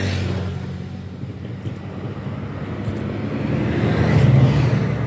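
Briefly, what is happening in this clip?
Two motor vehicles driving past on the road, each engine and tyre noise swelling up and fading away.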